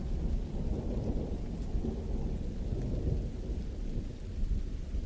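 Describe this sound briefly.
Low, uneven rumbling noise with no engine note.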